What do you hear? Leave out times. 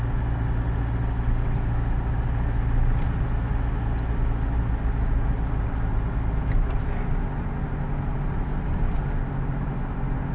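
Steady engine and road rumble heard from inside a moving car, with tyre noise.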